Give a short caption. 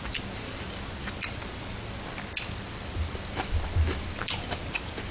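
A person chewing and eating close to a microphone, with a dozen or so sharp, irregularly spaced clicks and smacks.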